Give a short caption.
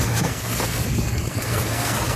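A flat-bottomed boat's engine idling with a steady low drone. A few knocks come as people step about in the boat.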